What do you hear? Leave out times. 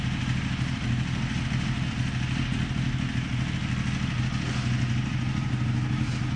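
Ducati 1098R's 1198 cc L-twin engine idling steadily on a paddock stand.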